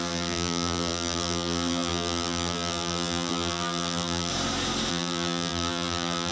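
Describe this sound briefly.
Belt-driven feed pulverizer and its electric motor running at steady speed: a loud, even machine hum with steady whining tones, unchanging throughout.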